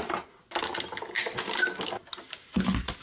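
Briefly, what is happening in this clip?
Clicks, taps and rustles of plastic embossing plates and a plastic embossing folder with paper inside being handled and fed into a hand-cranked embossing machine, starting after a short pause.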